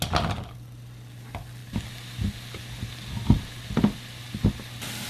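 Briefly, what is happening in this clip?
Knife chopping on a cutting board, first in uneven strokes.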